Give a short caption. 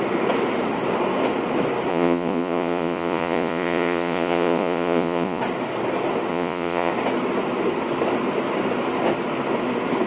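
Running noise inside a Seibu 20000 series electric train, heard from motor car MoHa 20804 at steady speed: a constant hum from the motor car's drive, rolling wheel noise, and clicks of the wheels over rail joints.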